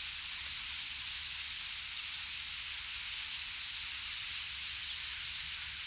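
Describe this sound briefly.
A vast flock of common starlings in flight, their massed wingbeats and chatter making a steady rushing hiss like rain, with a low rumble underneath.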